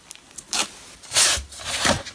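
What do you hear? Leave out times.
Cardboard packaging of an Amazon Echo being handled: the inner box slides and scrapes out of its cardboard sleeve and is set down. There are a string of rubbing swishes and a few sharp knocks.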